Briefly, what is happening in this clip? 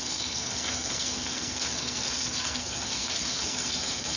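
Salmon fillet searing skin side down in olive oil in a frying pan: a steady sizzle with fine crackling, over a faint low hum.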